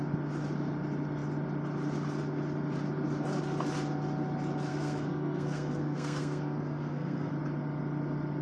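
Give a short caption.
Inside an M7 electric multiple-unit commuter train running between stations: a steady electric hum over the rumble of the wheels on the rails, with scattered clicks and squeaks.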